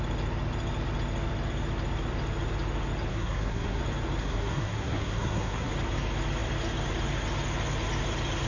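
Semi-truck's diesel engine running steadily, heard from inside the cab as the truck moves slowly.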